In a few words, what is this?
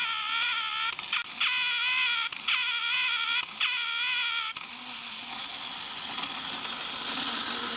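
clockwork toy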